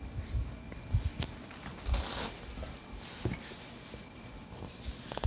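Handling noise from a hand-held phone: irregular rustling and soft low bumps as it is moved and a finger brushes over it.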